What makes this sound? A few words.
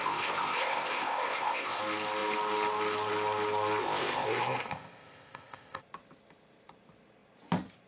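stick blender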